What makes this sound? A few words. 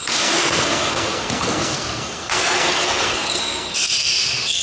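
badminton racket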